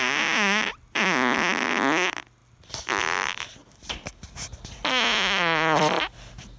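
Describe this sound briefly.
Human flatulence: a series of loud farts, three drawn-out ones with a pitch that wavers up and down and a shorter one between them. This is gas after eating too much dairy, from lactose intolerance.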